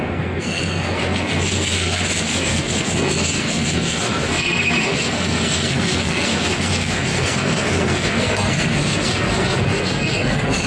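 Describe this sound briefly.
Machinery running steadily with a low hum and a rubbing, grinding noise.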